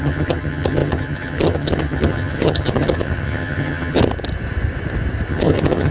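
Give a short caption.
A golf cart on the move: a steady low rumble of wind on the microphone, broken by many irregular sharp pops and rattles.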